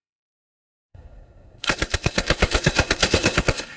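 Czech Sa vz. 26 submachine gun, an open-bolt 7.62x25mm Tokarev SMG, firing a fully automatic burst of about twenty rounds at roughly ten shots a second, lasting about two seconds and ending with a short echo.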